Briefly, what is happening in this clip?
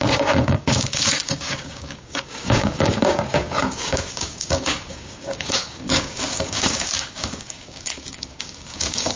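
Packing tape being pulled and torn off a cardboard shipping box.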